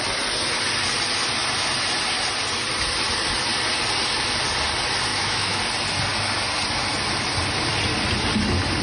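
Marinated chicken breasts sizzling steadily in a hot pan, the sizzle starting suddenly as they are laid in.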